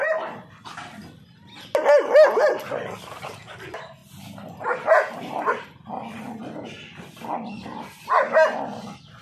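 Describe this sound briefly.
Dogs play-fighting, with bursts of barks and yelps.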